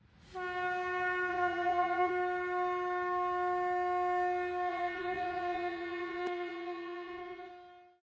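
One long, steady note blown on a horn-like wind instrument, starting about half a second in and fading near the end, with a faint click a little over six seconds in.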